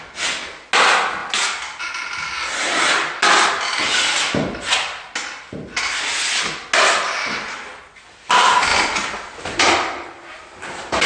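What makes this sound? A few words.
stepladder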